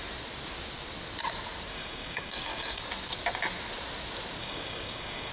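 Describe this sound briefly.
Light clinks of altar vessels as the chalice is prepared.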